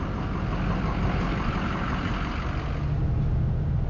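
Truck engine idling with a steady low rumble, a sharp knock right at the start; about three seconds in it settles into a steadier low hum.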